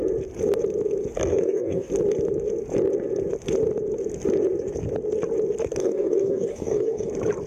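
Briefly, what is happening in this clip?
Underwater ambience picked up by a camera in its housing.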